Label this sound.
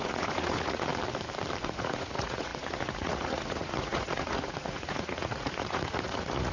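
rain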